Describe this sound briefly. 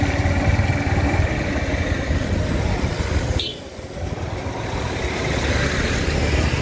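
Engine and road noise heard from a moving vehicle travelling along a wet road: a steady low running rumble under an even hiss.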